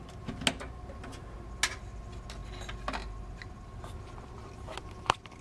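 A few small, sharp clicks and taps of power cables and plastic connectors being handled inside an open computer case, the sharpest near the end, over a steady low hum.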